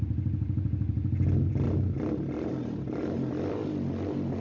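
A 150cc Sankawa ATV engine idling through its twin chrome sport mufflers, then revved with the throttle from about one and a half seconds in, running up and down unevenly.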